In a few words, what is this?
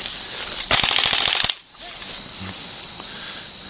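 airsoft gun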